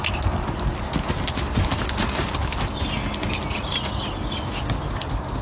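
Horse's hoofbeats on the arena surface, loudest at first and then fading as the horse moves away.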